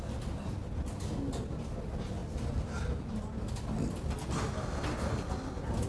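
Steady low rumble of room background noise, with scattered faint clicks.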